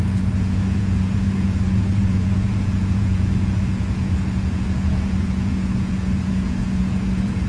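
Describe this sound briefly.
Steady low drone inside a Boeing 777-200ER's passenger cabin during pushback, with a constant hum-like tone through it.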